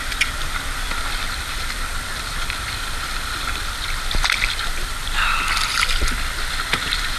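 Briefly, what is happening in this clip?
Wind rumbling on the microphone and water moving around a fishing kayak's hull, with a few sharp clicks and knocks.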